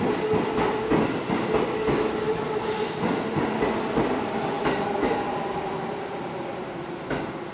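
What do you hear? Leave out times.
Seibu 4000 series electric train rolling slowly alongside the platform as it arrives, wheels clicking over the rail joints under a steady whine.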